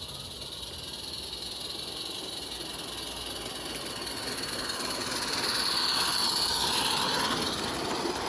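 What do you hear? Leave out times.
Accucraft Baldrick model locomotive and its coaches running on garden-railway track, with a steady high motor whine and the rattle of wheels on rail.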